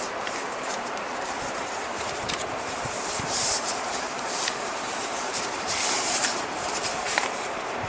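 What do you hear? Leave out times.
A sheet of paper being folded and creased by hand on a wooden desktop: fingers rub and slide along the folds.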